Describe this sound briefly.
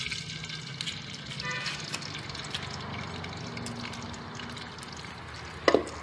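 Metal spatula scraping and clinking against a steel wok, with light frying of oil.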